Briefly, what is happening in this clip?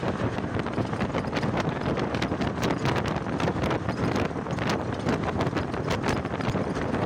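Wind buffeting the microphone and the running noise of a moving road vehicle, filmed through its open window.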